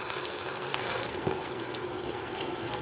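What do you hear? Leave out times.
Rice sizzling and bubbling in a hot pot as boiling bouillon water is ladled in, with a wooden spoon stirring and clicking against the pot.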